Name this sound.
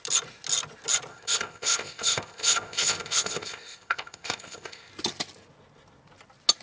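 ratchet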